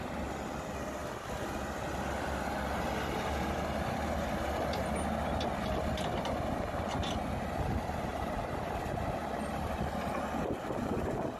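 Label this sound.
excavator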